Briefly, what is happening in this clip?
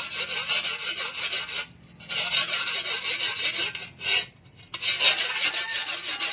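Hand sharpening stone, wetted, rubbed back and forth along the edge of a steel shovel blade.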